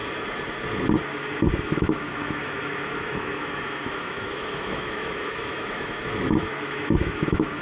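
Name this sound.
underwater knocking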